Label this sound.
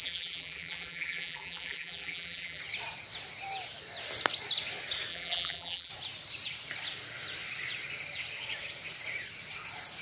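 insects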